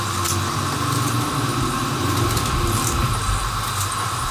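A steady low hum with a hiss, and a few faint pops from whole spices frying in hot oil in the pan.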